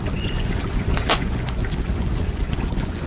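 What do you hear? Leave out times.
A bonfire burning with a steady low rush and three sharp, loud pops.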